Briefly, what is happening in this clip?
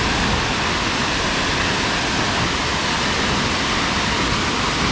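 Ramboda Falls, a 109 m waterfall, pouring down with a steady, even rush of falling water.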